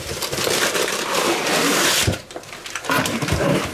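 Paper packaging rustling and crinkling as a bagged lamp is pulled out of a cardboard box of crumpled packing paper, with a single knock a little after two seconds in and more rustling near the end.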